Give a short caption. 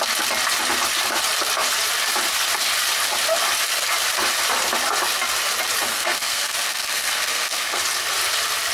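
Sliced onions sizzling in hot mustard oil in a kadhai, frying to a light pink, with a spatula stirring and scraping them around the pan in many light strokes.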